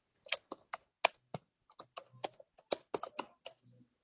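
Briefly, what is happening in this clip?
Computer keyboard being typed on: irregular, fairly faint key clicks in short quick runs with brief pauses.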